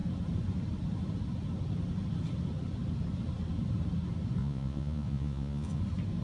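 Steady low rumble of room noise in a large gymnasium, with a faint tick or two and no board-breaking impacts.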